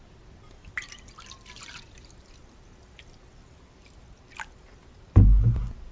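Makgeolli poured from a plastic bottle into a stainless steel bowl: a faint trickle and light crackling of the bottle. About five seconds in comes a dull thump as the bottle is set down on the wooden table, then a sharp click near the end.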